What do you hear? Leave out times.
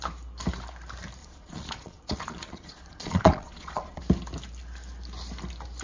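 Pork ribs grilling, with irregular sharp pops and crackles.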